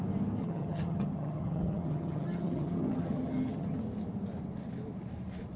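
Diesel engine of a city bus running as the bus drives and turns, heard from inside at the front. Its low hum fades a little towards the end, and a couple of sharp clicks come about half a second in and near the end.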